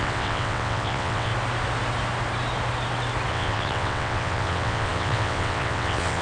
Kinmen County, Taiwan - Beef Wood
Birds singing, Wind, In the woods, Beef Wood
Zoom H2n MS+XY
福建省, Mainland - Taiwan Border, 3 November